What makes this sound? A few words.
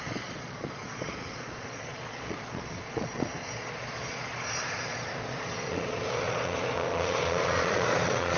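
propeller aircraft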